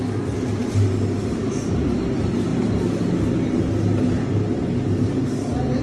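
Steady low hum and rumble, with a slightly louder patch about a second in.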